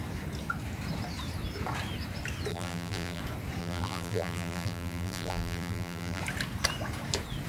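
Birds chirping faintly: many short, high, scattered calls over a steady low rumble, with a few sharp clicks near the end.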